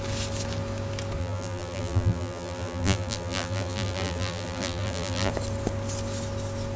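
Gym chalk crushed and crumbled by hand: soft crunching and powdery rustle with a few sharp little cracks, over the steady hum of an old refrigerator.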